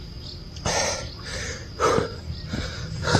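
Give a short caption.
A man breathing hard.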